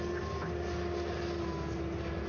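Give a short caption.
Case CX160 excavator running, heard from inside the cab: the diesel engine and hydraulics hum steadily, with a whine that shifts pitch slightly a few times as the controls are worked.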